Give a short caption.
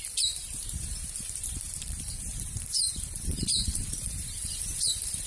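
A feeding flock of red-cowled cardinals and other small ground birds.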